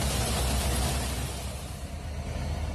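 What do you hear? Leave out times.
A John Deere 5050E tractor's three-cylinder diesel running a PTO-driven thresher that is threshing soybean plants, with a steady drone and low hum.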